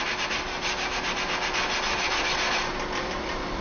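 A guitar fretboard being sanded level with a fretboard leveling tool, in quick, even back-and-forth strokes, about five or six a second, that stop about three seconds in. A faint steady hum sits underneath.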